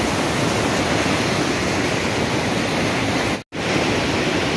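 Glacial meltwater stream rushing over rocks, a steady roar of water. It cuts out in a brief gap of silence a little over three and a half seconds in, then the rush resumes.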